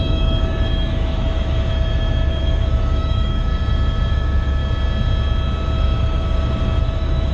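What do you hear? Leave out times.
Helicopter in flight heard from inside the cabin: a steady low rotor drone with several constant whining tones from the engine and gearbox over it.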